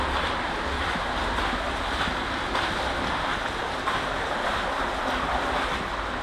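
Steady rush of flowing brook water, an even wash of noise with no distinct events.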